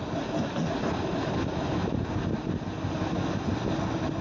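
Small 0-4-0 diesel shunting locomotive's engine running, a rough steady clatter that grows a little louder about two seconds in.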